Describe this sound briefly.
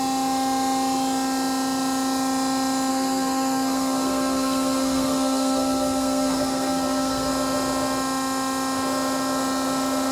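1993 Mazak QT-15N CNC lathe running under power: a steady mechanical hum made of several held tones.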